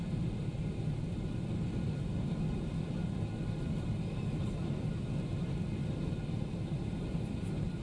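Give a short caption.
Steady cabin noise of a Boeing 777-300ER climbing after takeoff: a low, even rumble from its GE90-115B engines at climb thrust, mixed with rushing airflow, heard from a seat beside the wing.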